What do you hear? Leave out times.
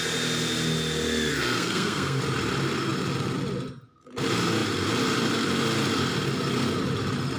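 Electric drill boring through a square metal tube.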